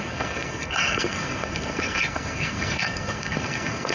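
Two cats eating from a small plastic tub of food, with small clicks of chewing and nudging at the tub. A short cat call comes about a second in, and a brief sharp noise, the loudest sound, about three seconds in.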